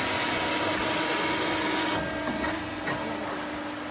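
Puffed rice cake machine running: a steady mechanical hum with a held tone, and a hiss that drops away about two seconds in. One sharp click comes about a second in.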